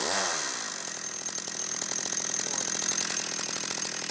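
Hyundai X460 two-stroke chainsaw engine running unloaded. It revs briefly at the start, drops back within the first second, then settles to a steady idle.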